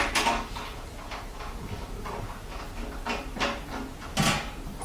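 A few light clicks and taps of brass radiator valve parts being handled and fitted by hand, with the loudest knock near the end.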